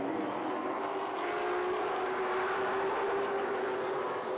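A pack of late model stock cars racing past at speed, their V8 engines running hard in a steady loud blend of engine noise that grows louder about one and a half seconds in.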